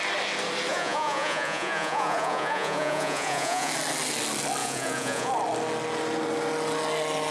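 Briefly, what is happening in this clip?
Bomber-class stock car engines running past on the track, each engine note falling in pitch as a car goes by.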